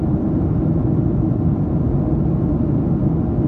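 Steady cabin noise of a Boeing 737-800 in flight: an even, low roar from its CFM56-7B engines and the air rushing past the fuselage, heard inside the passenger cabin.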